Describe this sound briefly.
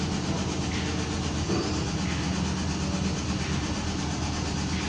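Steady workshop machinery noise in a steel fabrication shed, a constant rumble with a low hum underneath.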